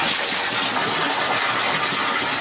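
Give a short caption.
Water gushing steadily, filling a basin of soapy bath water.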